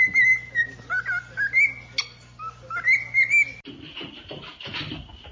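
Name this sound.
cockatiel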